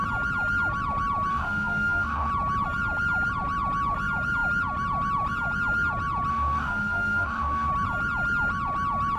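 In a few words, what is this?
ambulance siren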